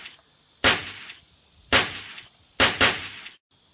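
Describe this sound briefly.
Six gunshots, each with a short echoing tail.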